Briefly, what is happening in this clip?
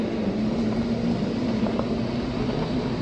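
Segway x2 self-balancing scooter's electric drive whining as it is ridden over grass, the pitch wavering up and down with speed.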